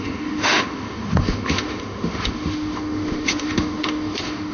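Knocks and taps on an aluminium boat deck as a landed smallmouth bass is handled and picked up: one sharp knock about one and a half seconds in, then several lighter taps, over a faint steady hum.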